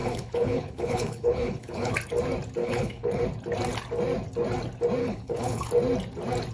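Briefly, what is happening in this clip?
Brastemp Baby Mondial top-loading washing machine agitating its load in water during the rinse: a rhythmic sloshing and churning from the agitator.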